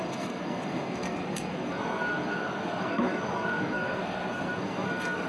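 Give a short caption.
A few sharp metallic clicks and knocks from hand tools and toggle latches on stainless steel exhaust cladding, over a steady workshop hum.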